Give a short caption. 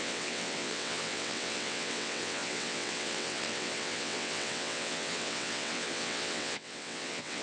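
Shallow rocky river flowing.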